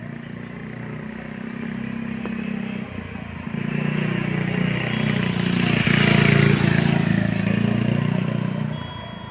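A motor vehicle's engine passing by. It swells over several seconds to its loudest about five and a half to six and a half seconds in, then fades away near the end.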